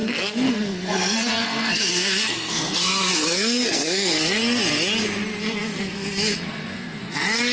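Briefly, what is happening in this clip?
Several motocross bikes racing, their engines revving up and falling back through gear changes, with the pitches of more than one engine overlapping.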